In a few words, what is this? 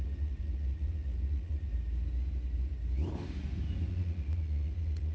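car engine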